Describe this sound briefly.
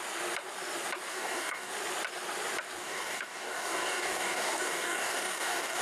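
Knife chopping on a wooden cutting board.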